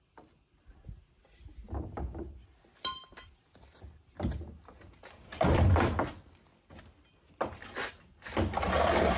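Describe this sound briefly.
A plastic wheeled trash cart being handled on concrete: hollow plastic thunks and knocks as it is tipped back onto its wheels and shifted.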